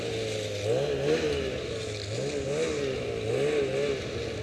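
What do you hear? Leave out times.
Ski-Doo Summit X 800R E-TEC snowmobile's two-stroke twin engine running under load.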